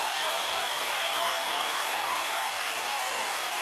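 A steady, hiss-like rushing noise at an even level, with no rhythm or separate strikes.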